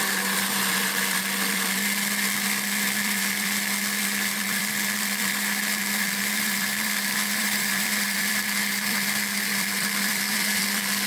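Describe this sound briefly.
Homemade CNC router's spindle motor running with a steady hum and whine while its cutter faces a wooden board, sawdust spraying off the surface.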